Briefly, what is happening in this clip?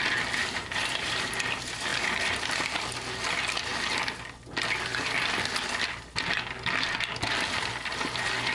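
Frozen coffee cubes clinking and rattling against a polypropylene plastic pitcher as lye is stirred in with a silicone spatula.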